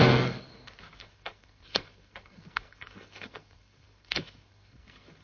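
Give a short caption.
Propeller airliner engines running loud, with a high whine that slowly falls in pitch.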